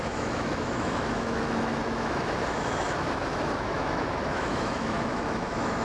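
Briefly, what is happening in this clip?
Steady drone of heavy diesel machinery running continuously, the concrete pump and volumetric mixer truck pumping concrete.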